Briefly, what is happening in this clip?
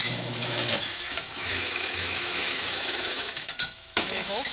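Motorised foil-capsule spinner whirring as its spinning head presses and smooths a foil capsule onto a wine bottle's neck.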